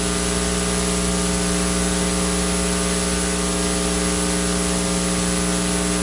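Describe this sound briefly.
Steady electrical mains hum: a low buzz with a stack of overtones and a faint high-pitched whine above it.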